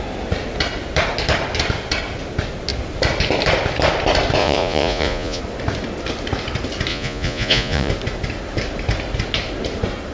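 A paintball player's footsteps on the forest floor with the knocks and taps of their gear as they move between cover: a run of irregular sharp clicks and taps, busiest about halfway through.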